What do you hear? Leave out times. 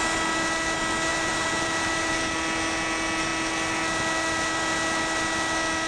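Onboard audio from an RC Floater Jet: a few handling clicks and knocks.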